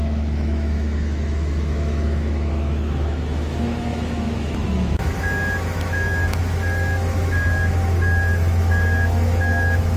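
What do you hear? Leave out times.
A boat travel lift's engine running with a steady low hum.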